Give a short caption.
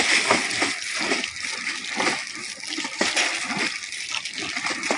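Water gushing from the outlet of a black plastic pipe fed by a compressor-based borewell pump, splashing onto bare soil.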